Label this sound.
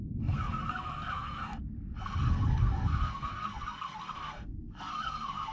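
fishing reel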